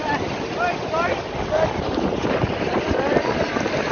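Wind buffeting the phone's microphone over the running noise of a Mahindra Bolero pickup driving along, with brief shouts and voices from the riders standing in the open back.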